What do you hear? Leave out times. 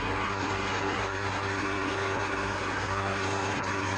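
Paramotor trike's engine and propeller running steadily in flight, heard from the trike seat.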